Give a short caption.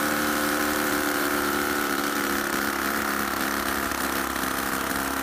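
McCulloch drone engine, a flat-four two-stroke, running with no mufflers on its open exhaust while turning a wooden pusher propeller.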